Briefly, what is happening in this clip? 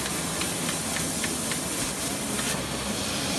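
XQL-3015 500 W fiber laser cutting machine cutting 0.8 mm stainless steel sheet: a steady hiss from the cutting head.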